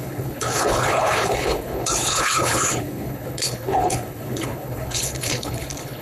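Hot water poured from a pot into a kadai of simmering pea and potato curry, loudest in the first few seconds with a shorter spell of pouring after.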